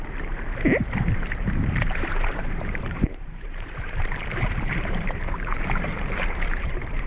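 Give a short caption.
Water rushing and splashing against a surfboard as it moves through the sea, with wind buffeting the action-camera microphone.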